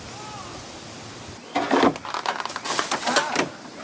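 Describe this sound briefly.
Shouting voices.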